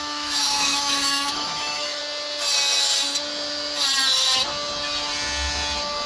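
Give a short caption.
Small cordless drill running almost without a break.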